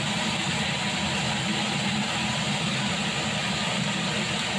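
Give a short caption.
Lamb chops sizzling steadily in a hot grill pan.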